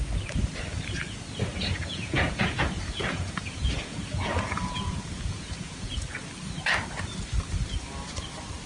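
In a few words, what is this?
goat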